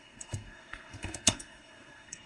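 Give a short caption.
Computer keyboard keys and mouse buttons clicking in an irregular scatter.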